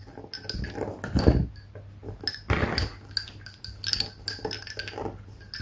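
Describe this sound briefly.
Lace bobbins clicking and knocking against each other as they are crossed and twisted to work bobbin lace in cloth stitch, in irregular runs of light clicks.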